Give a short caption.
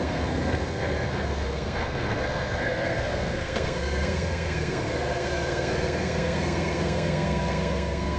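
BMW R1200GS boxer-twin engine running at road speed under road and wind noise, heard from on the bike.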